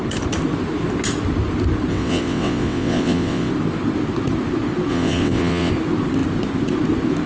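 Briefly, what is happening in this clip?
Small irregular clicks and taps of a screwdriver and small screw against a perforated metal kit plate as the screw is driven in, over a steady low hum.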